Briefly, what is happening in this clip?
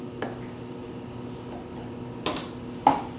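Soft scattered clicks and taps as Kalamata olives are dropped by hand onto chicken in a glass baking dish.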